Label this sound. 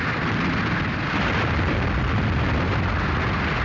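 truck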